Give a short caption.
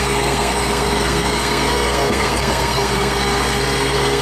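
Countertop blender motor running steadily on low speed, grinding rolled oats into oat flour in its glass jar.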